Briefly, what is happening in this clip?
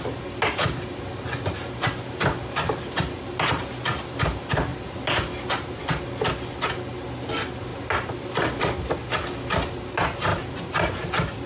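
Knife chopping parsley on a wooden cutting board.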